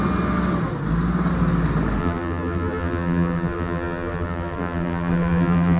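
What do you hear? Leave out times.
Remote-control toy bulldozer running steadily, its small electric motors driving the tracks as it pushes loose soil with its blade.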